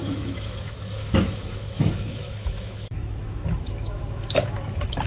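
Water pouring from a tap into a plastic basin while fresh ginger is rinsed and rubbed by hand. The stream stops about three seconds in, leaving splashing and sloshing as the ginger is scrubbed in the standing water.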